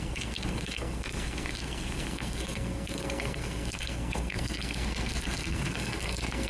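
Plastic wheels of a Hot Wheels toy truck and trailer rolled back and forth on carpet by hand: faint scattered clicks and light rustling, a little louder near the end. The wheels make no squeak, so they roll freely.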